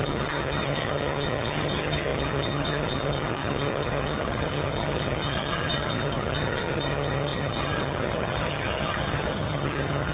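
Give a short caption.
Freight train's heavy-duty flatcar with an oversized load and the caboose behind it rolling slowly past, a steady rumble with a few sharp clanks.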